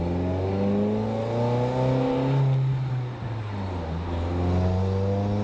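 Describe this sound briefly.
2021 Toyota Corolla hatchback's 2.0-litre four-cylinder through a new 2J-Racing cat-back exhaust and mid-pipe, pulling hard under acceleration.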